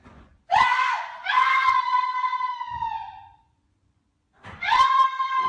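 A person screaming: a long, high-pitched scream starting about a second in and fading out after nearly three seconds, then a second scream near the end.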